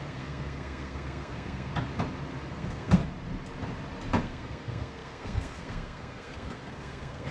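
Scattered knocks and clicks, about five, the sharpest a little before halfway, as the plastic indoor head of a Mr. Cool ductless mini split is pressed and shifted onto its wall mounting bracket. A steady low hum runs underneath.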